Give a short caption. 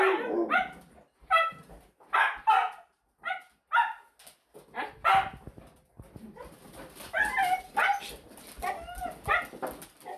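A pack of huskies barking, yipping and whining together in bursts of short, pitched calls.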